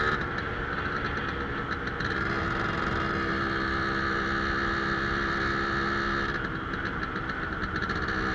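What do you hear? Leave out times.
Yamaha motorcycle engine running under the rider, heard from on the bike, its note changing pitch several times as it is throttled and shifted through the gears.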